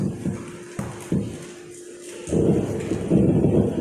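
Low, dull thumps and rustling of a cordless microphone being handled and passed to a reader, growing denser and louder a little past halfway, over a faint steady hum.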